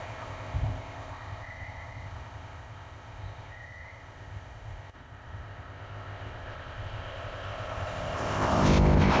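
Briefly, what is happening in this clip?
Class 345 electric multiple-unit train running along the platform, its wheels clicking over rail joints, fading as it moves away.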